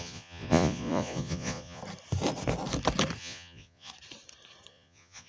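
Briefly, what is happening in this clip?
Sticky tape pulled off the roll and torn, with crinkling and rustling as it is handled and pressed onto a gift package.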